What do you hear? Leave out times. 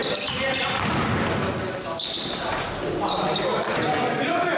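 Basketballs bouncing on a gym floor, with players' voices and calls throughout, echoing in a large gymnasium.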